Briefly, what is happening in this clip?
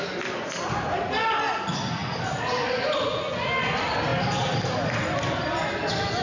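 A basketball bouncing on a hardwood gym floor, with many overlapping voices of players and spectators, echoing in a large gym hall.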